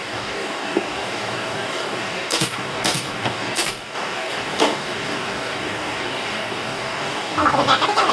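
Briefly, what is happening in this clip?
Pneumatic brad nailer firing into hardwood cabinet panels: about a dozen sharp single shots, some in quick pairs.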